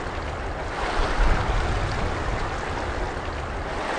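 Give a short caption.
Creek water rushing, a steady wash of noise that shifts slightly in level.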